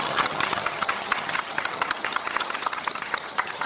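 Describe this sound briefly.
Audience applause.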